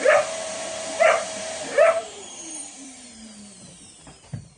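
A German Shepherd x Belgian Malinois puppy barks three times, about a second apart, at a running vacuum cleaner. The vacuum is then switched off and its motor whine falls away as it spins down, with a thump near the end.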